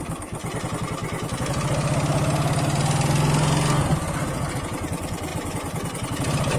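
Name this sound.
motorcycle engine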